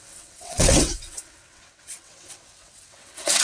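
A man's short, low grunt about half a second in, while he is bent into a box. Packing paper starts rustling near the end.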